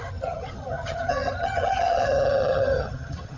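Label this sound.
rooster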